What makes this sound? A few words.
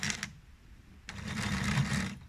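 toy train motor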